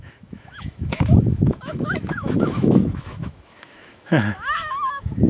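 People laughing, with bursts of high, rapidly repeated giggles about two-thirds of the way through.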